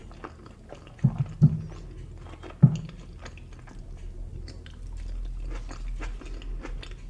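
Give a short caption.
Close-miked chewing and biting of food from a plate of grilled lamb ribs, tomato slices and tzatziki: steady wet, crackly chewing.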